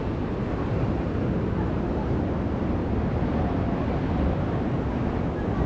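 Ocean surf surging and washing in over the shore, a steady rushing noise, with wind buffeting the microphone.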